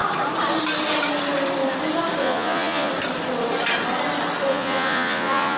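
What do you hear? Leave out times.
Hoi tod, shellfish and egg omelettes, sizzling steadily as they fry on a large flat iron griddle. A few sharp taps sound over the sizzle.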